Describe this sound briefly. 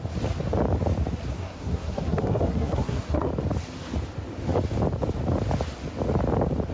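Wind buffeting the microphone and water rushing and splashing past a small motorboat running at speed, with the steady drone of its outboard motor underneath. The noise swells and falls in gusts.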